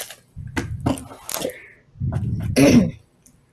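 A beatboxer starting up: a few sharp mouth clicks at uneven spacing, then a longer throaty, breathy sound near the end, not yet a steady beat.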